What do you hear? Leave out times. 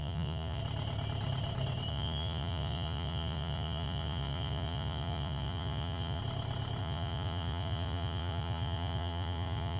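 Volkswagen Jetta's BRM 2.0 TDI diesel idling through a straight-piped exhaust just after a cold start on bad glow plugs, running with a fast, even beat.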